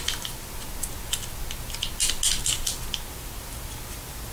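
Light metallic clicks and taps of a small screwdriver tip working a stuck part loose inside a spinning reel's body, with a quick cluster of clicks about two seconds in.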